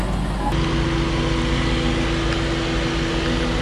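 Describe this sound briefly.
Tractor engines and farm machinery running steadily, first heard from inside a tractor cab. The sound changes abruptly several times.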